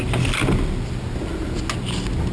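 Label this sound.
car keys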